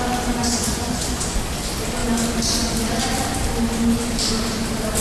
Zlatý kůň, Koněprusy, Česká republika - inside the caves of Koněprusy
sounddocumentary from the tour inside the Caves
Střední Čechy, Česko, European Union, 19 June